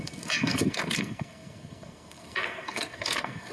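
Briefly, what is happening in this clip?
Floor jack and heavy chain working a steel T-post upward: a run of sharp metallic clicks and clinks.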